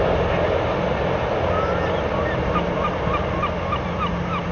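A large vehicle engine, most likely a bus's, running steadily. From about halfway through, a quick run of short squeaky chirps comes about three a second.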